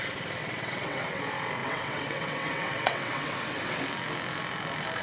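Street ambience: a steady hum of road traffic, with a single sharp click about three seconds in.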